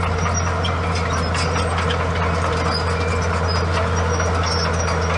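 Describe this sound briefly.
Komatsu bulldozer's diesel engine running steadily under work, with clanking and a little squeal from the machine.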